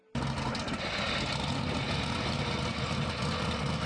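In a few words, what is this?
car engine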